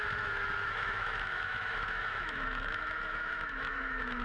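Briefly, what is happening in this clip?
Dirt-track race car engine heard from inside the cockpit, running at moderate, changing speed.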